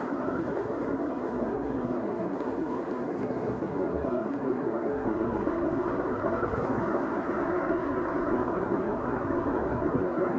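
Steady rushing noise of aircraft engines running at the airport, an even sound without a clear pitch that grows slightly louder about halfway through.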